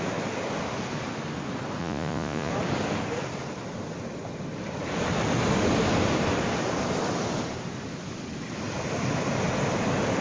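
Ocean surf breaking and washing up the beach, swelling and easing in three surges.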